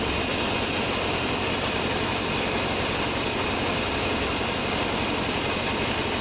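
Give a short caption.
Engine-driven portable band sawmill running steadily.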